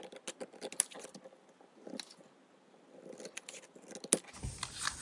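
Scissors cutting through a strip of printed paper: faint, irregular snips in small clusters with short pauses between them.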